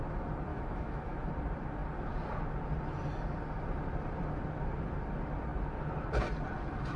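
Steady engine and tyre noise inside a car's cabin, cruising at about 75 km/h. One sharp knock comes about six seconds in.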